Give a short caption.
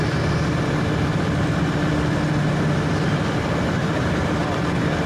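A large engine running steadily at constant revs: an even low hum over a wash of outdoor noise.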